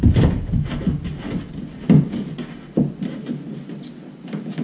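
Light knocks and rubbing inside a plastic kayak hull as a through-hull wiring fitting's back nut is tightened by hand, with two louder thumps about one and a half and two and a half seconds in.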